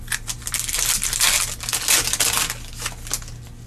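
Foil Pokémon TCG booster pack wrapper being torn open and crinkled in the hands. It is a run of crackling and tearing that is loudest in the middle and dies away about three seconds in.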